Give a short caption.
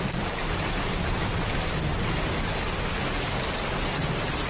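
Heavy rain pouring steadily.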